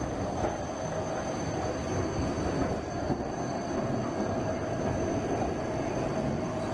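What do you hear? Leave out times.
Berlin BVG trams passing close by.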